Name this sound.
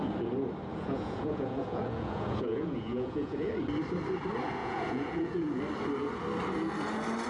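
race car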